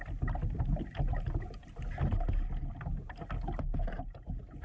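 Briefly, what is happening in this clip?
Water sloshing and slapping against a plastic kayak's hull as it drifts on the creek current, over an uneven low rumble with many small irregular splashes and ticks.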